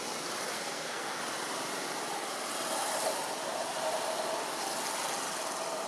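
Steady outdoor background noise, a hiss like wind or distant traffic, with a faint steady hum joining about halfway through.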